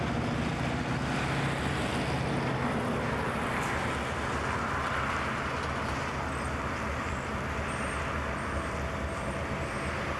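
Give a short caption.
Diesel-electric locomotives idling, a steady low rumble with an even hum.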